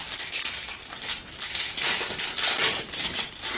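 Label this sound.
packaging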